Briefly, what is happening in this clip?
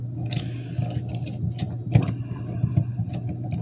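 Irregular light metal clicks and clinks of the steel jaws, bolts and adapter of a slide hammer's two-jaw puller attachment being handled and fitted onto the hammer's shaft.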